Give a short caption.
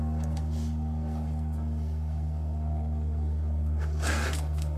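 A steady low hum runs throughout.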